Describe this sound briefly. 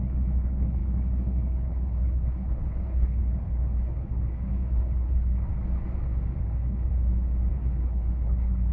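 Hino Rainbow HR city bus running on the road, heard from inside the cabin.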